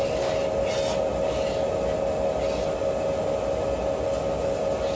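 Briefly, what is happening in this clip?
Tokyo Seimitsu UF2000 wafer prober running while it loads and aligns a wafer: a steady machine hum with a fixed droning tone.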